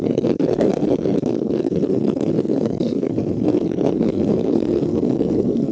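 Wind buffeting the outdoor nest-cam microphone: a steady, low, fluttering rumble.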